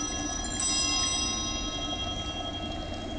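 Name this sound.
altar bell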